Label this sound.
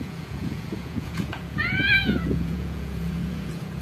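cat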